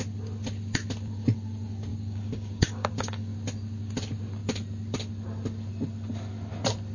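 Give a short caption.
Sharp, irregular metallic clicks and clinks of steel hand tools such as pliers being handled, over a steady low hum.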